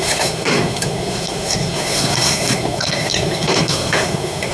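Hands untying a cloth string from a wooden jaw-harp case and pulling the forged iron harp free: faint rustling and small clicks, with one louder knock near the end.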